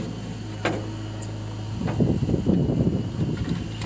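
Diesel engines of a JCB 3DX backhoe loader and tractors running with a steady drone. There is a sharp knock about a second in and rougher clattering noise between about two and three and a half seconds in.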